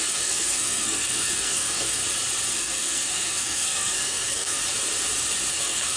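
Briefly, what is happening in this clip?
Tap water running steadily into a sink during handwashing.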